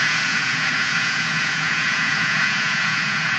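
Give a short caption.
Suspended cymbals and gongs played in sustained rolls.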